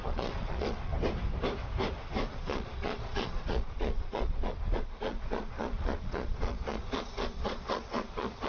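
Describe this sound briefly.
BR Standard Class 9F steam locomotive 92214 pulling away under power, its exhaust beats quickening steadily as it gathers speed, with steam hissing.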